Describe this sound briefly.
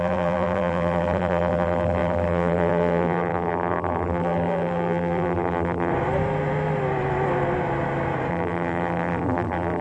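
FPV quadcopter's motors and propellers whining, the pitch rising and falling as the throttle changes.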